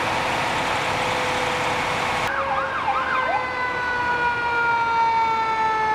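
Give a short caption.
Fire trucks running steadily with a few held tones over engine noise.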